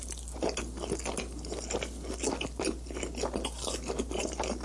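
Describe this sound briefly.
Close-miked chewing of cheese pizza: wet, sticky mouth sounds and crunchy bites of crust. It starts soft.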